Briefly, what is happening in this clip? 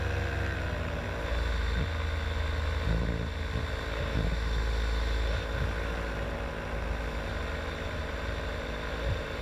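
Paramotor engine and propeller running steadily in flight, with wind rumble on the microphone.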